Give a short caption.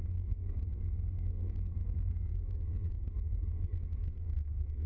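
Engine and tyre noise of a small van heard from inside its cab while driving on a wet road: a steady low drone.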